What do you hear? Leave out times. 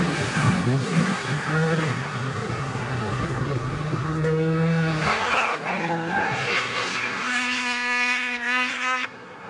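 Snowmobile engine running close by and revving as the sled pulls away across the snow.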